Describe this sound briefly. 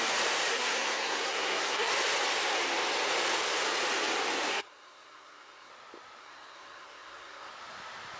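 Freight trains rolling past at trackside in several short clips, each cut off suddenly: a steady rush of wheels on rail with thin squealing tones now and then.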